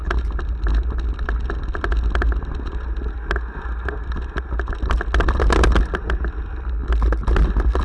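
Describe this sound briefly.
Mountain bike riding fast down a rough dirt trail, recorded on a sports action camera: a steady low wind rumble on the microphone, tyre noise on the dirt, and constant rattling and knocking of the bike and camera mount over bumps.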